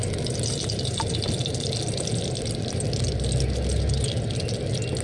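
Mustard oil poured from a small clay pot into a hot karai, the oil crackling faintly with many small ticks as it heats, busiest over the first few seconds.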